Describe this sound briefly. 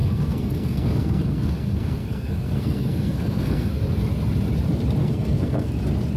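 Steady low road and engine noise of a car driving, heard from inside the cabin.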